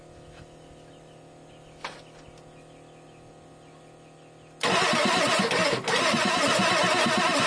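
Low steady hum of the electric fuel pump, then about five seconds in the Ford 6.9L IDI diesel is cranked on its starter, turning over in fast even pulses with its injector lines cracked open to push air and fuel through the new injection pump.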